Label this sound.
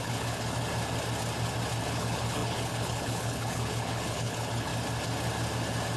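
car engine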